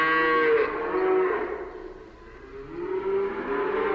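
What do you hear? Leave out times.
Several cows mooing in a herd, their drawn-out calls overlapping, some bending up and down in pitch.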